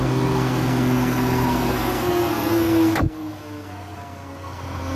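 Heavily loaded multi-axle lorry's diesel engine running at a steady pitch under load. About three seconds in, a sharp click, and the engine sound drops suddenly to a lower, quieter drone.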